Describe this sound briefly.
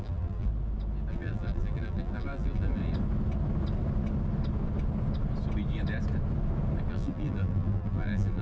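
Mercedes-Benz Atego truck's diesel engine running steadily at cruising speed, heard from inside the cab as a continuous low drone mixed with tyre and road noise.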